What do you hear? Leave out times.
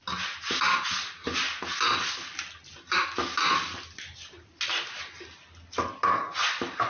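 A hand mixing and kneading wheat-and-maida dough with water in a stainless steel bowl.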